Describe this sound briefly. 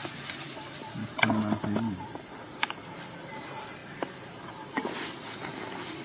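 Steady high-pitched drone of insects.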